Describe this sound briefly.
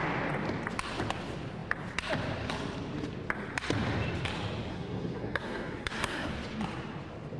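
Table-tennis ball clicking sharply against the table and rackets, hits at irregular intervals over a murmuring crowd.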